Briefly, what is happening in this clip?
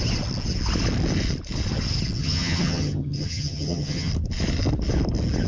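Fishing reel whirring as line is cranked in against a hard-pulling hooked fish, the winding stopping briefly several times. A steady low rumble runs underneath.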